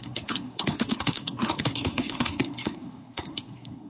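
Typing on a computer keyboard: a quick run of key clicks for about three seconds, then a single keystroke and a pause.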